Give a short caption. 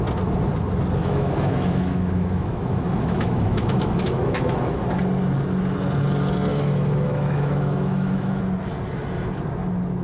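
Straight-piped exhausts of classic cars cruising together, a steady engine drone whose pitch shifts several times as they speed up and ease off.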